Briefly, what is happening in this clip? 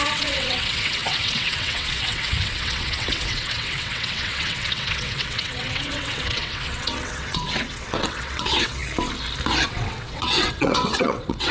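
Coconut milk sizzling in a hot pan of fried spice paste, a steady sizzle that slowly dies down.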